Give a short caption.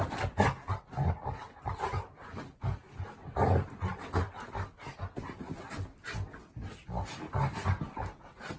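A golden retriever and a yellow Labrador wrestling.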